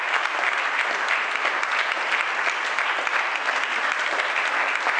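Audience applauding: many hands clapping in a dense, continuous patter that keeps an even level throughout.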